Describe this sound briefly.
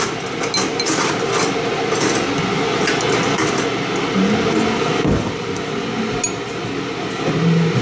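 Wooden chopsticks tapping and scraping against ceramic bowls in irregular light clicks while pork rolls are turned in flour and panko.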